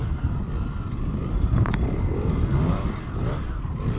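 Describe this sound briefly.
Yamaha DTR 125 two-stroke single-cylinder dirt bike engine revving up and down as the throttle is worked through a stunt.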